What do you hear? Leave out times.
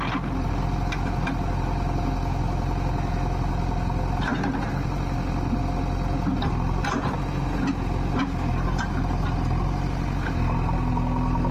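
JCB 3DX backhoe loader's diesel engine running steadily, with a few short sharp knocks along the way.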